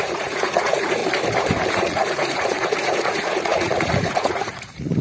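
Water churning and sloshing as a hand scrubs a muddy toy motorbike in a tub of foamy water. The churning stops suddenly about five seconds in, followed by a few smaller splashes.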